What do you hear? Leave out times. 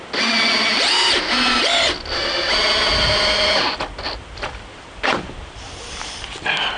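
Cordless drill driving screws into the wooden floor framing in four bursts, its motor pitch dropping under load as the battery runs low.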